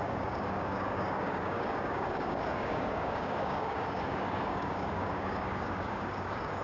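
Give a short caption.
Boeing B-29 Superfortress's four radial engines running at power, a steady drone with a low engine hum.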